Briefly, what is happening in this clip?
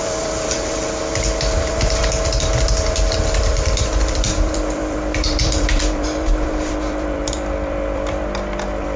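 Computer keyboard being typed on in irregular bursts of clicks, with scattered single clicks in between, over a faint steady hum.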